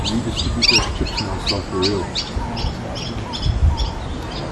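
Birds chirping in a quick repeated series, about two to three short chirps a second, over a faint low background murmur.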